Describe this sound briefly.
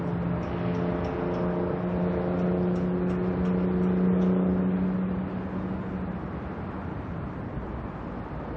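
Steady rumble of electric suburban trains and city traffic.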